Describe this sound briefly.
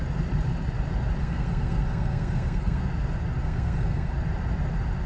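Steady low road and engine rumble inside a car's cabin at freeway speed.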